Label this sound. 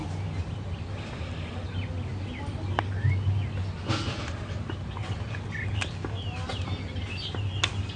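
birds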